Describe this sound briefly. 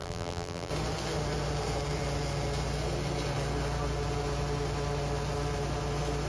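Robotic CMT welding cell at work, depositing wire-arc additive manufacturing beads: a steady hissing noise with a constant hum and tone underneath.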